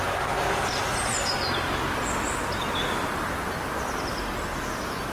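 Steady outdoor background noise with a low rumble, and faint birds chirping now and then.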